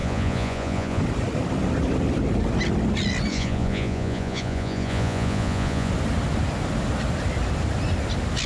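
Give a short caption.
A flock of black-headed gulls calling in short bursts, a few calls at a time at irregular intervals, over the steady rush of river water pouring down a low weir.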